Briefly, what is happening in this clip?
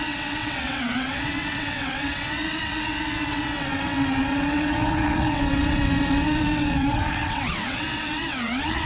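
FPV quadcopter's electric motors and propellers whining steadily.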